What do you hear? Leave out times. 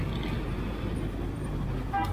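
Street traffic noise heard from a moving scooter behind a bus and motorbikes.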